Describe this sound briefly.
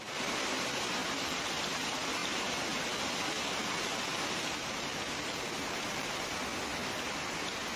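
Heavy rain falling, a dense, steady hiss.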